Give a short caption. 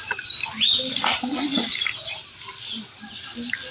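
Water spraying from a garden hose onto a zebu cow's hide, a steady hiss, with a few short high chirps now and then.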